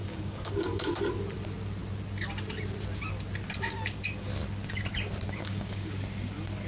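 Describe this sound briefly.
A 15-day-old budgerigar chick giving faint, short cheeps.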